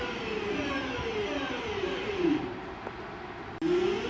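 Class 323 electric multiple unit accelerating away from the platform, its traction motors whining in several tones that slide down in pitch, then a new whine rising near the end.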